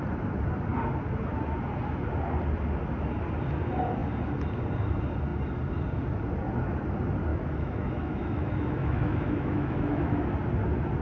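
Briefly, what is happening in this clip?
Steady low rumbling background noise, with faint indistinct voices now and then.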